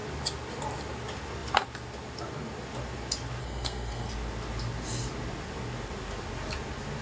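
Eating at the table: scattered light clicks and taps of a spoon and fingers against a metal bowl, the sharpest click about one and a half seconds in, over a low steady hum.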